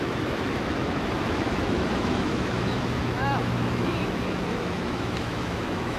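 Surf washing steadily onto a sandy beach, an even rushing noise, with one brief arched cry about three and a half seconds in.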